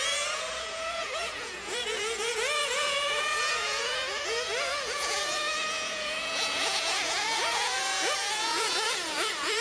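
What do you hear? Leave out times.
Several radio-controlled on-road model cars lapping a track, their high-pitched motors rising and falling in pitch again and again as they speed up and brake, several at once.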